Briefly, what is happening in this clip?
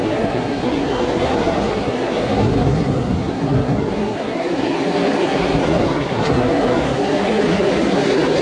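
Ocean surf breaking and washing up a sand beach in a steady rush, with wind buffeting the microphone.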